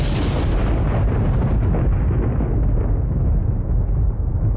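Thunder: a sharp crack right at the start, then a long, loud low rumble that rolls on.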